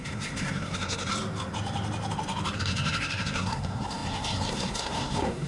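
Teeth being brushed with a manual toothbrush: quick, scratchy scrubbing strokes that stop about five seconds in.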